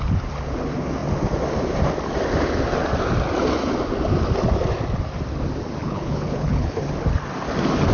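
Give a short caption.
Surf washing over a rocky shoreline, with strong wind buffeting the microphone.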